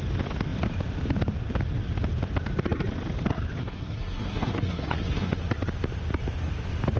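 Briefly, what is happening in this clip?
Wind rushing over the microphone of a moving motorcycle, with the KTM 390 Adventure's single-cylinder engine running underneath as it cruises. The wind swells in brief louder surges a few times.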